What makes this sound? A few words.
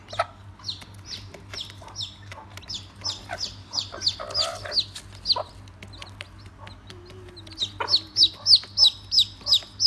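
chicks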